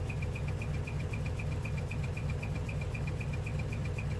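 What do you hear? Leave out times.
Diesel engine of a decorated art truck with a split exhaust manifold, idling loudly with a fast, even pulsing exhaust beat.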